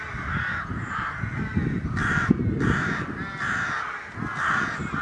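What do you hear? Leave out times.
A colony of rooks cawing at their rookery, many calls overlapping in a continuous chorus, with a low rumble underneath that swells at times.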